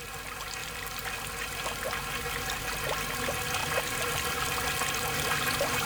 arêches, France - Strange fountain
The strange fountain placed in the center of the ski village called Arêches-Beaufort. It's a quite weird fountain, with an uncommon sounding effect. After one minut hearing the sound, you plunge into the heart of the fountain.